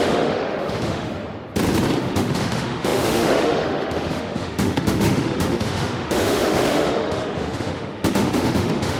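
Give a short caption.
Fireworks going off in dense, rapid volleys: a near-continuous barrage of crackling bangs.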